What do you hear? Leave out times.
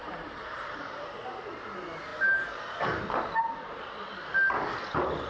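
Electric 1/12-scale GT12 RC cars racing on an indoor carpet track.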